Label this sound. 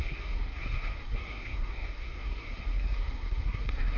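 wind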